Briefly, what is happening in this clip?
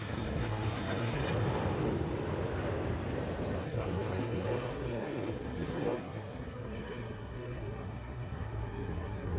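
Boeing 777 jet airliner flying low overhead on final approach with gear down.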